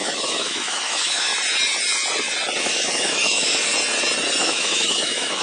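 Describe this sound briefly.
Electric polisher and shop vacuum running steadily while the steel handle of an old 1/2-inch Plomb ratchet is buffed against a cloth buffing wheel.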